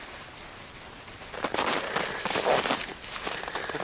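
Snow crunching and rustling in a dense run of crackles. It starts about one and a half seconds in and is loudest just before three seconds.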